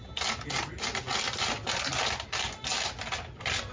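Butter wrapper crinkling as it is peeled off a block of butter and crumpled, a quick irregular run of crackles.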